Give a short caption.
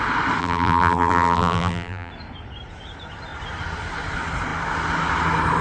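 Two vehicles pass close by one after the other.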